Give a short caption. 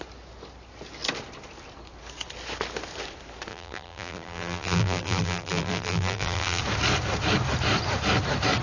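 Footsteps and rustling through undergrowth.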